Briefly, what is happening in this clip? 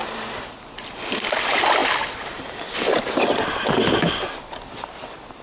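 Irregular water splashing and sloshing from a hooked fish thrashing at the surface as it is played and scooped with a landing net beside an inflatable float tube.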